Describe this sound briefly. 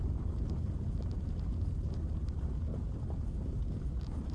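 Car driving on a gravel forest road, heard from inside the cabin: a steady low rumble of engine and tyres, with scattered small clicks from the gravel.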